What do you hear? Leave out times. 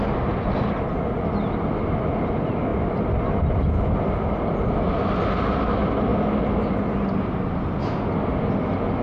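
CN diesel freight locomotive drifting slowly toward the listener, its engine running with a steady low drone.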